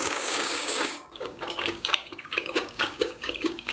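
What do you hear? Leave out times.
Close-miked eating.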